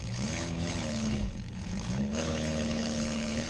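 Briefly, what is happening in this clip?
Compact demolition derby car's engine, heard from inside its stripped cabin, revving up hard and dropping back again and again as the driver works the throttle and shifter during the derby.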